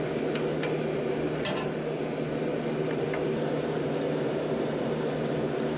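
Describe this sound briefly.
Steady drone of an electric shop fan, with a few brief metallic clicks and taps from a wrench working the rear differential's pinion-shaft lock bolt.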